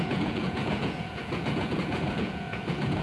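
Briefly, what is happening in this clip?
Level crossing alarm ringing steadily as two eight-car Meitetsu electric trains pass in turn, their wheels clattering rhythmically over the rail joints.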